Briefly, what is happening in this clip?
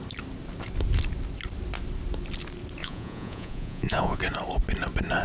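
Close-up chewing of a brownie, picked up by a condenser microphone at maximum gain: irregular soft clicks and mouth smacks with low thumps.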